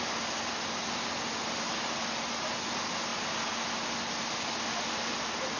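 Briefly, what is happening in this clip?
Steady, even hiss of running construction machinery on a pile-driving barge, with a faint steady hum underneath; no hammer blows.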